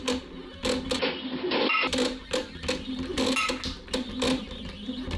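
Dobot Magician robotic arm shaking back and forth, its stepper motors whirring under an irregular run of rattling clicks and knocks from the jerking arm. The shaking stops abruptly near the end.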